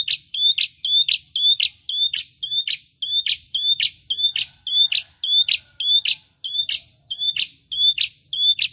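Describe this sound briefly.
A caged prenjak (tailorbird) singing loud, sharp chirps.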